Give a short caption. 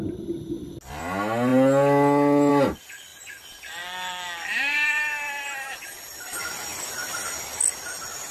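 Cow mooing.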